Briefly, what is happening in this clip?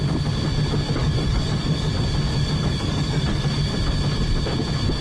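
1910 Swedish-built E2 steam locomotive running along the line, heard from its cab: a steady mix of locomotive and rail rumble with several steady high-pitched whistling tones over it.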